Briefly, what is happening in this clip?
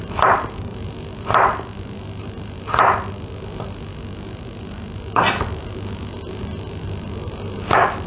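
Chef's knife cutting through a raw potato and striking a wooden cutting board.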